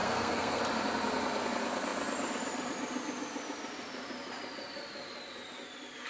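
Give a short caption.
Stationary belt sander running, with a steel knife blade ground against the belt in three passes.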